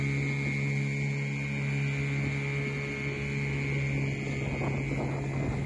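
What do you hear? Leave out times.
Outboard motor running at a steady pitch while the boat is underway, with wind and water noise around it.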